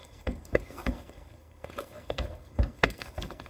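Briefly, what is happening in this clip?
Thick ogbono soup with its meat and fish boiling in a pot, bubbles bursting in short, irregular pops.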